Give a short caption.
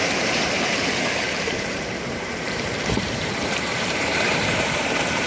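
Whitewater rapids in a stone-lined slalom canoe channel, churning with a steady rush.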